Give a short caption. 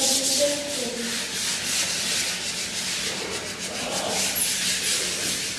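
Rapid back-and-forth rubbing strokes on a hard surface.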